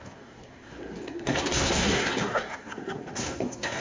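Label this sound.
crash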